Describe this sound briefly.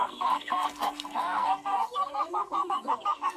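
A flock of chickens and roosters clucking in rapid, overlapping calls as they are fed.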